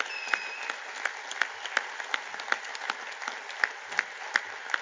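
Large audience applauding in a standing ovation: a dense, steady patter of many hands clapping, with a few louder claps from close by standing out.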